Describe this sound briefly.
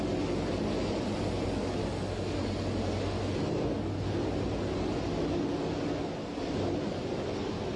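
Factory machinery running continuously: a steady mechanical din with a low hum under it.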